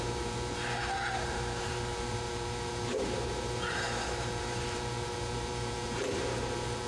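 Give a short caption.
Golf club striking the turf hitting mat in repeated full swings.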